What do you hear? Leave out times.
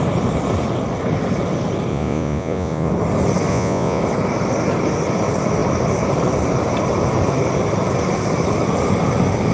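Machinery working an asphalt speed bump down, running loud and steady without a break.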